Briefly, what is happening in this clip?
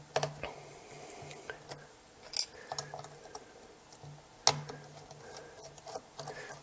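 Light, irregular clicks and ticks of a precision screwdriver working the tiny screws out of a camera lens's metal mount.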